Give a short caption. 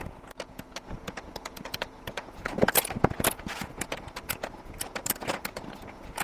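Light, irregular clicks and taps of 3D-printed plastic parts being popped off a removable printer build sheet and set down.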